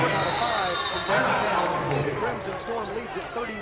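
Many voices talking and calling in a basketball gymnasium, from the crowd and the players. About a third of a second in, a referee's whistle sounds one steady high note held for about a second as play stops for a timeout.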